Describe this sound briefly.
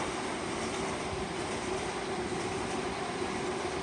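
Southern class 377 Electrostar electric multiple unit passing through the station.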